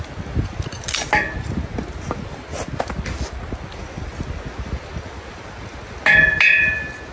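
Split firewood being handled and set into a metal fire ring: a few light wooden clicks, then two loud ringing clacks of wood striking wood or the ring, close together near the end.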